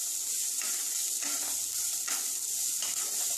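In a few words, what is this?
stir-frying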